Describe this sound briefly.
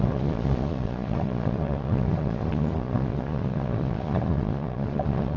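Steady wind and road rumble from riding.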